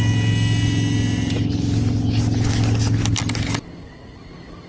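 Boat motor running with a steady hum, then switched off suddenly about four seconds in. A sharp click comes just before it stops.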